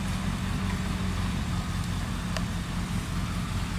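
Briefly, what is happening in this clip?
Diesel engine of a forestry forwarder running steadily at idle, with a few faint clicks over it.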